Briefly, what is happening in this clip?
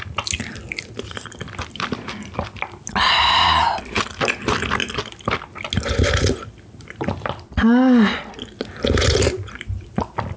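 Close-miked eating.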